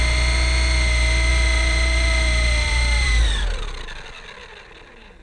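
Nine Eagles Kestrel 500 RC helicopter's electric motor and rotor running at a steady whine, picked up by its onboard camera. About three and a half seconds in, as it comes down into the grass, the whine winds down in pitch and fades away.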